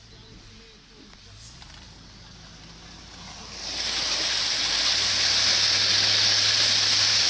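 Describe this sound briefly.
A plow vehicle's engine running steadily.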